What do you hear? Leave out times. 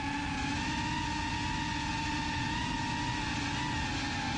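Geprc Cinelog35 cinewhoop's brushless motors and propellers whining at a nearly steady throttle, the pitch dipping slightly now and then, over a rush of air from the props.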